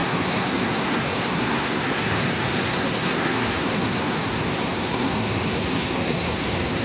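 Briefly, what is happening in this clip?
Large waterfall in heavy flow: a steady, loud rush of falling water.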